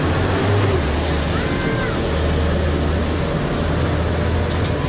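A motor vehicle engine running with a low steady hum under a loud, dense wash of noise, with a brief high squeak about one and a half seconds in.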